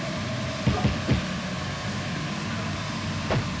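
Thumps from two people grappling in a mock fight: three quick knocks about a second in and another near the end, over a loud steady rumbling noise.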